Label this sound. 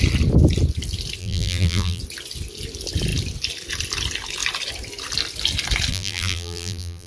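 water splashing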